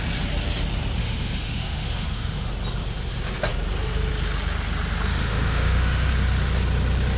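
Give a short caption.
John Deere 5050D tractor's three-cylinder diesel engine running steadily under load as it pulls a tine cultivator through wet soil.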